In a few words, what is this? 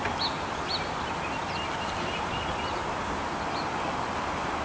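outdoor ambience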